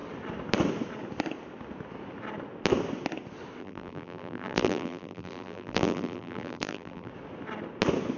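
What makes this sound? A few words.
fireworks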